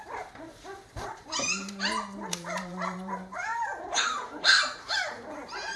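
A dog whining and yipping in many short, rising-and-falling calls, with a sharp click about half a second in and another near the end.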